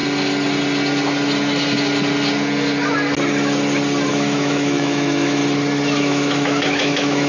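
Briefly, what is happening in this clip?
Steady low hum over a faint hiss.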